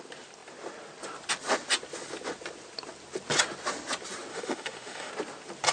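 Irregular light taps and knocks, a few a second, of hands on a leather-hard clay pot held upside down on a turning potter's wheel as it is centred for trimming.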